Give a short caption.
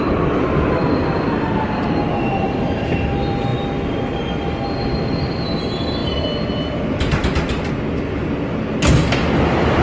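R160B subway train with Siemens propulsion braking into a station: steady rumble of the wheels on the rails, a whine sliding slowly down in pitch as it slows, and faint wheel squeal.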